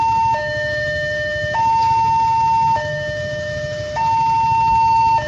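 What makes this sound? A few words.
level crossing alarm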